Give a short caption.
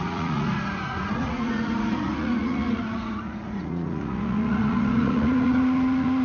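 Drift car's engine held at high revs while the tires squeal through sustained slides, heard from inside the cabin. The revs drop briefly and climb back a few times.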